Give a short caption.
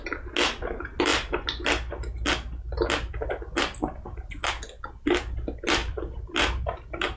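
Close-miked chewing of a mouthful of chocolate-coated ice cream bar: wet mouth sounds with many small, sharp crackles as the crisp chocolate shell is crushed between the teeth.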